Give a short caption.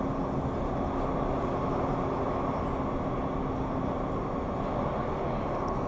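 Inside a Bombardier electric multiple-unit passenger train running between stations: steady rumble and rolling noise of the car.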